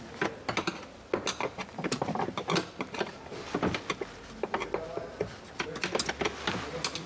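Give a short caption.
Rustling, scraping and a rapid run of plastic clicks and knocks as a hand works a stuck cabin air filter out of its plastic housing behind the glovebox. The filter is jammed by sand and dirt.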